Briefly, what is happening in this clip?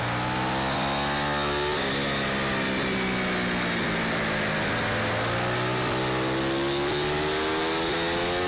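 Pit bike's small single-cylinder four-stroke engine heard up close from the bike, very loud, revving up hard again and again and dropping back in pitch between runs as it is ridden through the gears and into corners on a track.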